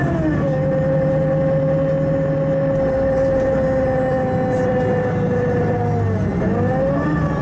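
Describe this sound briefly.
City bus running heard from inside, its engine and drivetrain rumbling with a whine whose pitch glides down and back up as the bus slows and pulls away again.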